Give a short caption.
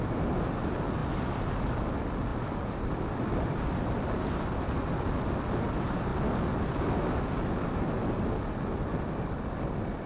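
RC model plane's engine and propeller running steadily under heavy wind rush on an onboard microphone.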